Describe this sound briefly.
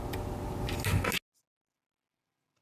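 Blue painter's tape being pulled from the roll and pressed onto a lamp globe.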